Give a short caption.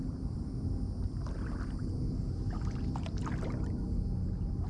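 Legs wading slowly through shallow water.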